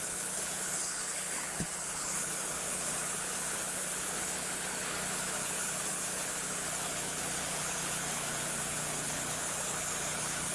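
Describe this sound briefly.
Wood-Mizer LT40 band sawmill's engine running at full speed, driving the band blade through a pecan log on a thin skim cut, with a steady hiss over the engine.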